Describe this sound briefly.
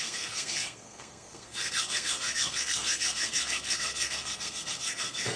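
Steel blade of a hand-forged Japanese nata (brush knife) being stroked back and forth on a whetstone: a rhythmic scraping rasp in three long runs.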